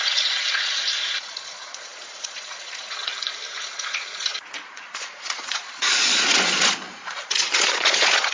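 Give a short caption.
Eggplant rolls deep-frying in hot oil in a small tabletop deep fryer.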